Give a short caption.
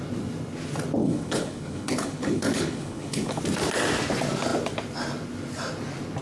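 Scattered soft knocks and taps of a barefoot performer's hands, feet and knees on a tiled floor as he crawls and shifts his weight, over a steady low hum of the hall.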